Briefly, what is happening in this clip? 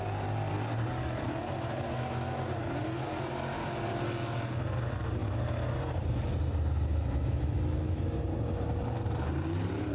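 Dirt-track race cars with GM 602 crate small-block V8 engines running hot laps. The engine notes rise and fall over and over as the cars accelerate and lift around the track.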